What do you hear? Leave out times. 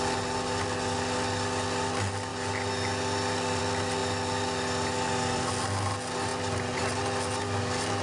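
Valtra A93 tractor's diesel engine running steadily under load, driving an Agrimaster KP2600 flail mower through grass, with the mower's rotor and driveline adding a steady whine and rush.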